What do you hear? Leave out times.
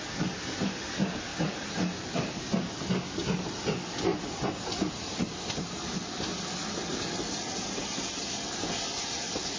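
Steam locomotive hauling a train slowly past.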